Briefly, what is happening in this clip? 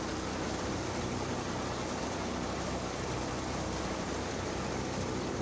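Tractor-driven wheat thresher running steadily as wheat sheaves are fed in: the tractor's diesel engine hums low and even under the threshing drum's continuous rushing noise.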